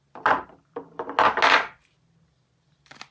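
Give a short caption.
Wrapper of a bar of Camay soap crinkled in the hands and torn open.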